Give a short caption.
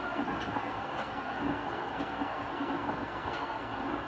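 Train running at speed, heard from inside the passenger car: a steady rumble of wheels on rail, with scattered sharp clicks from the track.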